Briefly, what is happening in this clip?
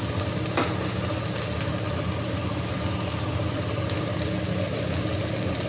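A vegetable omelette frying in oil in a non-stick pan: a steady sizzle.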